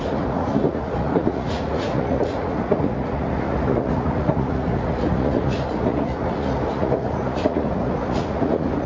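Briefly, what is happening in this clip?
Chikuho Electric Railway train running at speed, heard from inside the car.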